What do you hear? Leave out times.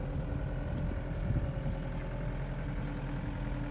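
Forklift truck engine running steadily while lifting a suspended marine engine on a chain.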